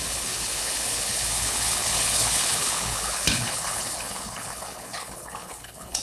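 Hot water poured into a pot of sautéed rice, hissing and sizzling as it hits the hot pot. The hiss swells, then fades over the last seconds, with a single knock about halfway through.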